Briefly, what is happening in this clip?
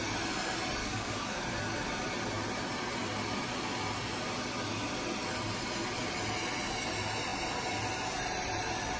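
DryBar Buttercup hair dryer running steadily, blowing air as it is swept through damp hair, its loudness swelling a little as it moves.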